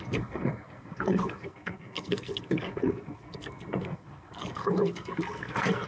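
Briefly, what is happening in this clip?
Irregular knocks and thumps on a small wooden outrigger fishing boat, gear and paddle bumping the hull, with water moving against the boat.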